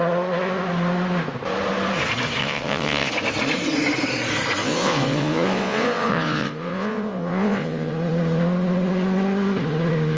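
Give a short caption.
Škoda Fabia Rally2 Evo's turbocharged 1.6-litre four-cylinder engine at full attack on a gravel stage, revs climbing and dropping again and again through the gear changes, over the hiss of tyres on loose gravel.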